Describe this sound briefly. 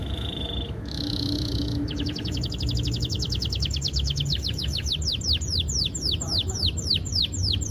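Male canary singing.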